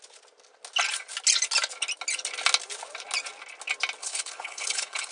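Hands twisting and prying open hard plastic Mini Brands capsule balls: a dense run of small plastic crackles and clicks.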